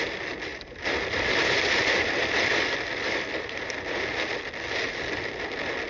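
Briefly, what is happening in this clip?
Hurricane wind gusting through trees with heavy rain.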